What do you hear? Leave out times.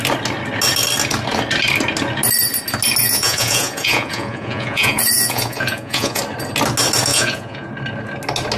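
Glass marbles rolling and clattering along a wooden marble run: a continuous patter of clicks and knocks as they wind down a wavy wooden slope and drop into a round wooden bowl.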